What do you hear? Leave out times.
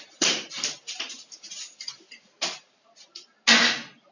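Irregular clattering and knocking of a young Sardi sheep's hooves on a concrete pen floor as it jumps and skips about.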